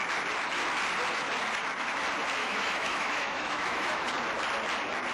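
Audience applauding, many hands clapping steadily at the end of a speech.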